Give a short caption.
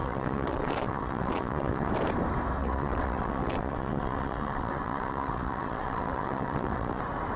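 City street traffic, with cars passing, heard from a moving bicycle under a steady rush of wind and road noise.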